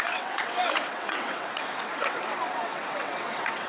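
Scattered, irregular handclaps and hand slaps from players, over indistinct chatter of several voices.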